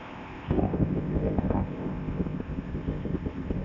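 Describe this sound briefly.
JCB 540-170 telehandler's 110 hp diesel engine running steadily while the hydraulic boom is raised.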